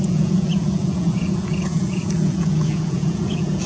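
Airbus A320 jet engines running with a steady low rumble as the airliner rolls along the runway.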